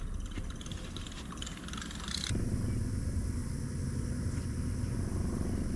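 Open-air ambience on a boat deck: a steady low rumble of wind on the microphone with light hiss. About two and a half seconds in it changes abruptly and the rumble grows louder.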